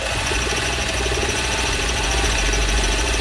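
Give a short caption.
Typical GC6880MD3Y industrial sewing machine running to wind a bobbin.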